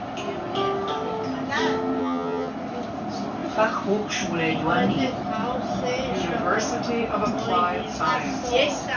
Eggenberger Alle, Graz, Austria - Tram Journey to FH Joanneum, Graz - Bim Journey to FH Joanneum, Graz
Journey through Eggenberg with the so called "Bim", the famous tram line of the City of Graz, Austria. Stopping at the station "FH Joanneum, University of Applied Sciences".